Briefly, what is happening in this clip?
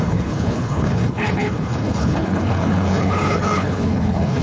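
Auto rickshaw engine running steadily as the three-wheeler drives along.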